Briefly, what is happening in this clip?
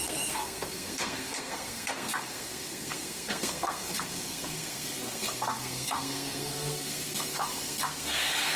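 Tsugami S25D CNC Swiss-type lathe running.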